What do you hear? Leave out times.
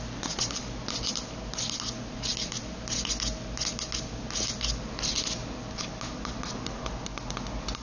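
A lit candle in a small metal tin crackling close up: a quick, irregular run of small sharp pops that goes on steadily.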